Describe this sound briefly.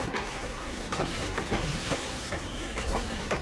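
Train running on rails.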